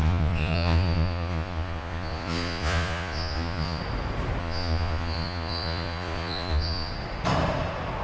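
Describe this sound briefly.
Basketball being dribbled and bounced on a hardwood gym floor during a pickup game, with players' sneakers squeaking in many short high chirps as they cut and stop. The thuds and squeaks echo in the large hall.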